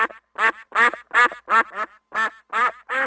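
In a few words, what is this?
duck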